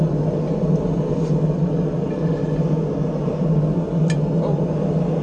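Blacksmith's forge running with a steady low rumble, with a single light click about four seconds in.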